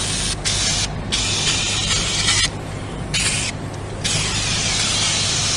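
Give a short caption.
Aerosol cleaner sprayed in repeated hissing bursts with short pauses onto a freshly fitted rear brake hose connection to clean it off.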